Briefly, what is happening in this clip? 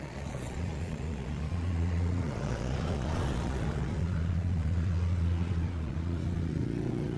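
Road traffic passing close by: cars, jeepneys, motorcycles and a minibus, each engine swelling and fading as it goes past, over a steady low rumble.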